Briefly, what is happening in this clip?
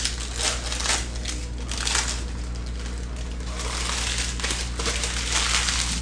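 Foil wrappers of Panini Prizm football card packs crinkling as the packs are opened and handled, in several irregular bursts, over a steady low hum.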